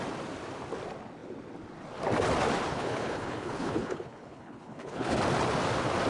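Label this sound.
water splashing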